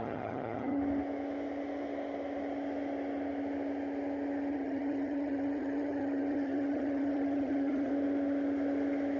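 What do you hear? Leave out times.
Bobcat compact track loader's diesel engine running at high, steady working revs while skidding a bundle of logs with its rear grapple, growing louder as it approaches, with a couple of brief dips in pitch.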